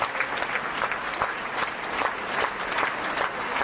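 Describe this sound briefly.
Theatre audience applauding: steady, dense clapping from a large crowd.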